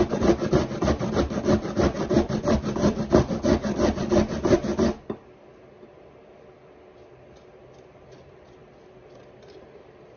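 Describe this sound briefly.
A carrot being grated by hand on a stainless steel box grater.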